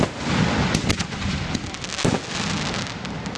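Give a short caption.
Aerial colour firework shells bursting overhead.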